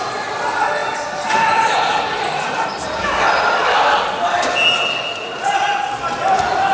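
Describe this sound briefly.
Indistinct voices calling out in a large, echoing hall, with dull thuds of wrestlers' feet and bodies on the mat.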